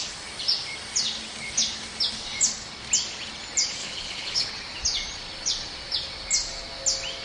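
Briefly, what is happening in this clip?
Jungle night ambience recording.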